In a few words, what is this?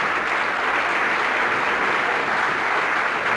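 applause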